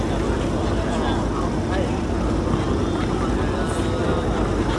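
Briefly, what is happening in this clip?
Indistinct chatter from a waiting crowd over a steady low hum, unbroken throughout.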